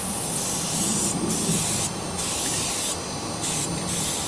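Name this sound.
spray can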